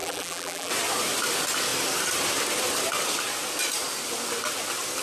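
Hoi tod batter frying in oil on large flat griddles, a steady sizzle, with metal spatulas scraping and clinking a few times as the pieces are chopped and turned.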